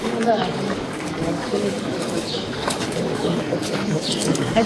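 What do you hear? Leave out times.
Several people talking at once in low, overlapping chatter.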